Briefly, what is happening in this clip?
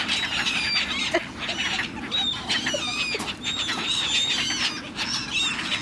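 A flock of black-headed gulls calling, many short high squawking calls overlapping one another without a break.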